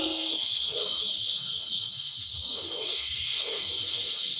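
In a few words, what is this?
hiss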